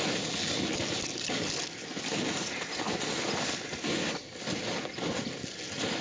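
Footsteps crunching in snow, a steady walking pace of roughly one step every second or less.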